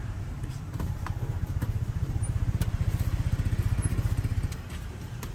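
A motorcycle engine running close by, its low rapid pulsing growing louder about two seconds in and dropping away near the end. A few light clinks of a metal spoon and tin can sound over it.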